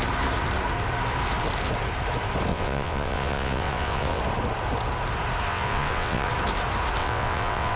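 Steady rumble of wind and road noise from a moving ride, with a faint steady high tone under it.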